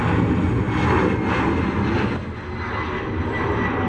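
Airbus A319 twin jet engines running at takeoff thrust as the airliner lifts off the runway: a loud, steady rumble with a thin high whine over it.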